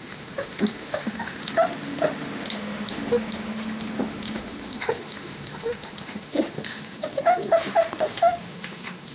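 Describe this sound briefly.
A litter of puppies eating wet food from a stainless steel feeding dish: a steady run of small lapping and chewing clicks.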